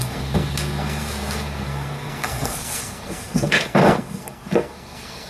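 Three dull knocks of equipment being handled and set down, about three and a half seconds in, the middle one loudest. Before them, a low hum that stops a little over one and a half seconds in, with a few light clicks.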